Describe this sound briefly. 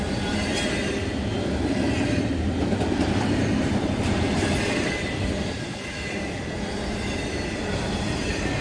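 CSX intermodal train's double-stack container well cars rolling past close by: a steady loud rumble of steel wheels on rail, with clicking as the wheels cross rail joints.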